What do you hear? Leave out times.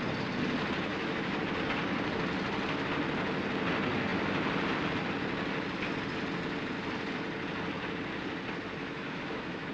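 Steady machinery noise of a dam construction site.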